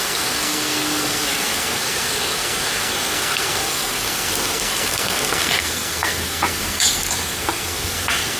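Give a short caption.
Ribbon pakoda strips deep-frying in hot coconut oil in a wok.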